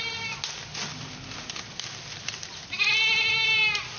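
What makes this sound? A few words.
goat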